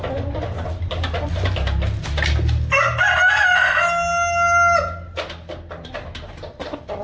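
A rooster crows once, starting about two and a half seconds in and lasting over two seconds, ending on a long held note. Around it, a flock of Light Brahma chickens clucks, with short sharp clicks.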